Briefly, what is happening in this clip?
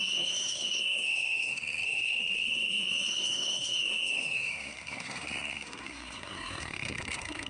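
Homemade turbo-whistle made from a soda can clamped over a car's exhaust tailpipe, whistling loudly as the exhaust blows through it, its pitch rising and falling with the engine's revs over the engine running underneath.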